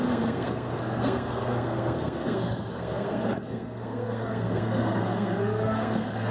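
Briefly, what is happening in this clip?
A steady low engine-like hum over a rumble of road noise, with people talking in the background.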